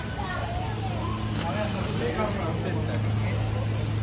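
Indistinct voices of people talking nearby, over a steady low hum that grows stronger about half a second in.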